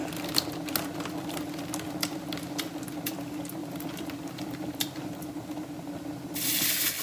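Paint spinner turning a freshly poured acrylic painting, giving a steady hum at one pitch with scattered light ticks. A brief hiss comes near the end, and the hum stops as the spin is brought to rest.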